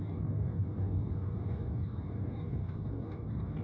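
Steady low rumble of cabin noise inside an Airbus A220 airliner, the engine and airframe drone heard from a passenger seat.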